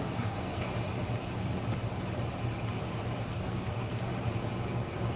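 Pet drying cabinet's blower running steadily, a constant hum with a rush of air, blowing the dog's fur dry inside the box.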